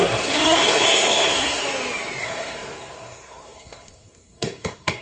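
NutriBullet blender motor grinding Hot Cheetos; its whine rises briefly, then winds down and fades over about three seconds. Near the end come a few sharp knocks as the cup is lifted off the base and handled.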